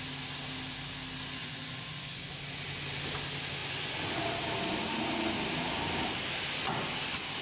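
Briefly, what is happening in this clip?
MG GAA-350 automatic aluminium cut-off machine with a CNC drilling and tapping unit running through its cycle: a steady hum and hiss of motors and compressed air.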